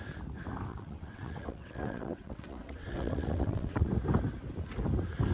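Wind buffeting the microphone as a low, uneven rumble that grows louder about halfway through.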